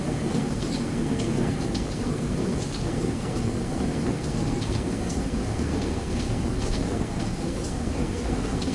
Mountain blvd. Oakland - rain and alarm clock
listening to a rain and alarm clock
*** from Js office